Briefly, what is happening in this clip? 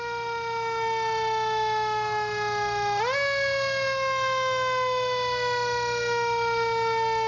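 Fire truck mechanical sirens winding down.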